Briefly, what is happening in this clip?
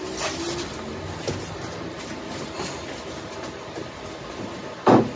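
Workshop handling noises: light rustling.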